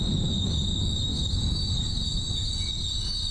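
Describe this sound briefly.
Narrow-gauge train running with a steady low rumble, its wheels squealing against the rails in a high-pitched squeal.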